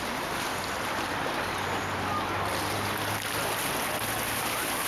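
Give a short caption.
River boat under way: a steady rush of water and wind over the microphone.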